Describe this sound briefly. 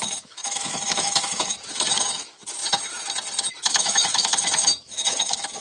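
A hand wire brush scrubbing the rusty face of a steel wheel hub in several hard strokes.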